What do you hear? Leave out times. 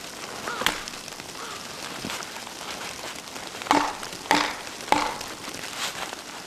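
Hatchet chopping wood.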